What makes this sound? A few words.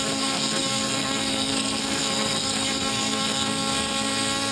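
drone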